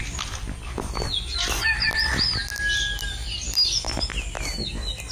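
Birds chirping in quick, short calls, with one longer held note about two seconds in, over scattered sharp clicks and taps.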